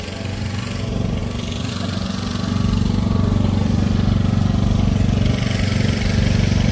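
An engine running at a steady speed, getting louder about two and a half seconds in.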